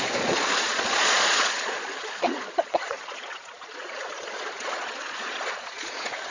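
A person diving headfirst from a wooden platform into a river: a loud splash just after the start, with water churning for about two seconds. Then softer sloshing and lapping as swimmers move in the water, with a few small knocks around two and a half seconds in.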